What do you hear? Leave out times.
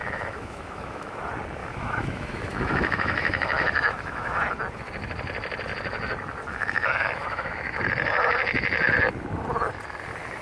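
Frogs croaking.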